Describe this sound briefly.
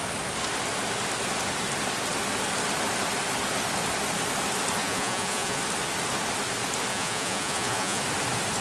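Torrential thunderstorm rain, a steady dense hiss of downpour with raindrops striking the microphone.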